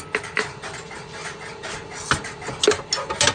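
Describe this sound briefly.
Clicks and metallic rattling of a Western Electric 1234G payphone's handset, switchhook and coin relay being worked by hand.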